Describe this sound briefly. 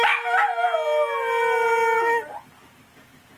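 A miniature schnauzer howling.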